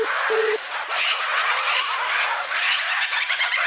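Telephone busy tone, a steady beep about a quarter second on and a quarter second off, sounding twice as the call cuts off. From about a second in, a loud, dense chatter of many short, overlapping high calls follows.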